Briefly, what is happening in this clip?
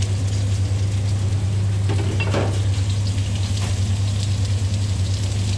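Stir-frying in a wok: mushrooms, shrimp and vegetables sizzling while a metal ladle now and then knocks and scrapes against the wok.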